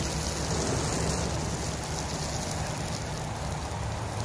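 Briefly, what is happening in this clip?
Garden hose spraying water onto a pickup truck's body: a steady hiss and patter of water, with a faint low steady hum under it.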